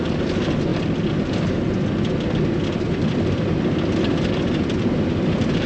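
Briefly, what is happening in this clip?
Steady road and engine noise heard from inside a moving vehicle's cab at highway speed.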